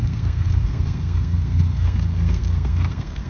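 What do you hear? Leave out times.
Hoofbeats of a horse trotting under a rider on soft sand footing: dull, muffled thuds over a steady low rumble.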